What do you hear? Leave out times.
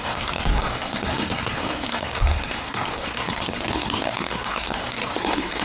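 Rain falling, with many separate drops landing close to the microphone as dense, irregular sharp ticks over a steady hiss.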